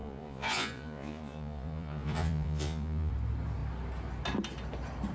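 Tire being remounted on its wheel at a tire changer: metal clanks and knocks, the loudest near the end, over a low motor hum that swells through the middle.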